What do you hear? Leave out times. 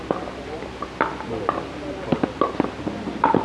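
Pickleball paddles striking the hard plastic ball in a rally.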